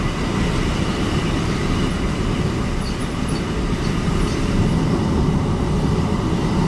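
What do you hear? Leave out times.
JR 285 series electric sleeper train running at speed, its wheels rumbling and clattering on the rails.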